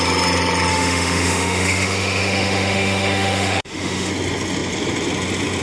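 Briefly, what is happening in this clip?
Crawler rice combine harvester's engine running steadily while harvesting.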